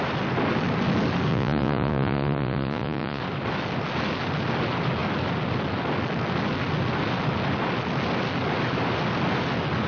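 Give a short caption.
A steady, fairly loud rushing noise with no separate blows or tones.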